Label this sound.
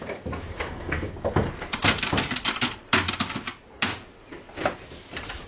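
keyboard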